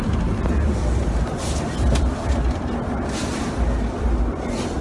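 Low, steady road and engine rumble inside a car's cabin, with a few brief rustling hisses.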